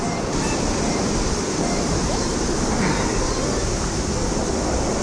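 Steady rush of fast-flowing stream water.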